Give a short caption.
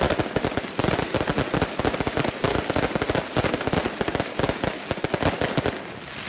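Fireworks display: a dense, rapid barrage of overlapping bangs and crackles.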